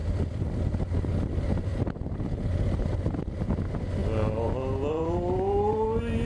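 Motorcycle riding at low speed, its sound dominated by a loud rumble of wind on a helmet-mounted microphone that has lost its foam cover. About three and a half seconds in, the engine note rises steadily as the bike accelerates.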